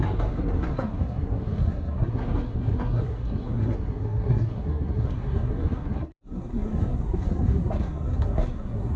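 LHB passenger coach running on the rails, heard from the open doorway: a steady low rumble of wheels on track with scattered clicks over rail joints. The sound cuts out for a moment about six seconds in, then the running picks up again.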